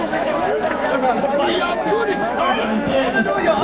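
A woman speaking, with the chatter of several other voices around her.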